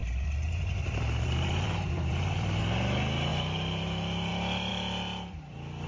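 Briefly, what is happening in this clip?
Square-body K5 Blazer's engine under hard throttle in deep snow.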